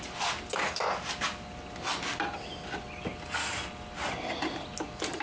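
A flat screwdriver prying at the seam between the two halves of a Polaris Trail Boss transmission case. It makes scattered clicks and short scrapes of steel on the metal case as the halves are worked apart, with one longer scrape about three and a half seconds in.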